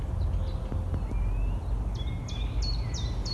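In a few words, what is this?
songbird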